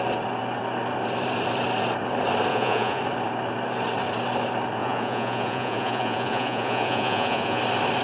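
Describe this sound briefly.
Wood lathe running with a steady hum while a turning gouge cuts the outside of a spinning black walnut blank.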